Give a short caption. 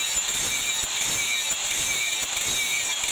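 Angle grinder running under load, its disc grinding the face of a steel blade with a steady high-pitched whine.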